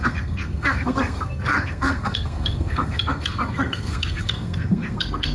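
A flock of hungry domestic ducks quacking, many short calls in quick, irregular succession, as fresh-cut grass is brought and dropped for them to feed on.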